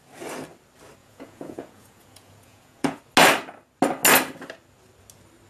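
Hard plastic blower housing being handled on a wooden workbench: a faint rustle, a few light taps, then several sharp knocks and clatters between about three and four and a half seconds in.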